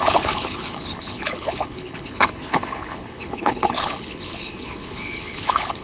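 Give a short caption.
Shallow muddy water splashing and sloshing in irregular bursts as a bamboo box fish trap is worked loose and lifted out by hand, with wading steps through the water.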